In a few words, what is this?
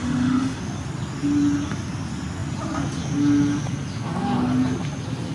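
rooster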